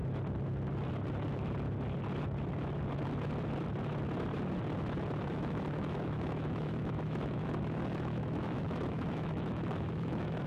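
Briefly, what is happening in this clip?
Motorcycle engine running steadily under way, with a low steady hum and heavy wind rushing over the microphone.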